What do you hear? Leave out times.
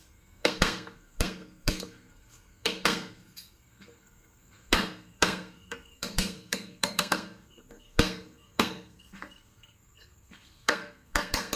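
Wood chisel being struck into a wooden door frame to cut a hinge mortise: sharp knocks in quick clusters.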